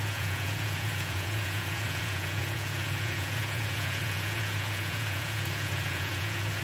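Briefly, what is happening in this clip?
Masala-coated raw banana, papaya and potato pieces sizzling steadily in the pan over a steady low hum.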